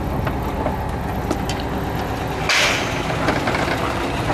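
Volkswagen Kombi engine idling with a steady low hum, heard from inside the van. About two and a half seconds in, a short, loud burst of noise cuts through and fades quickly.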